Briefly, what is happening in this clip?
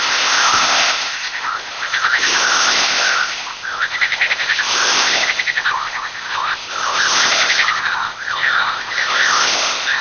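A chorus of frogs croaking continuously.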